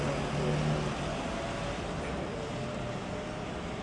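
Mercedes-Benz Citaro city bus engine running as the bus pulls away from the stop: a steady low hum, loudest about a second in, over general traffic noise.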